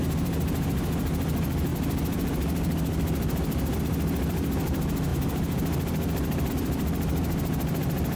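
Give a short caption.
Helicopter engine and rotors running steadily, heard from inside the cabin as a constant low drone with a steady hum in it, on approach to landing.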